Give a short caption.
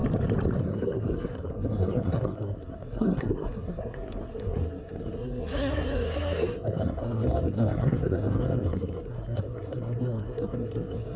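A scuba diver's exhaled regulator bubbles, heard underwater.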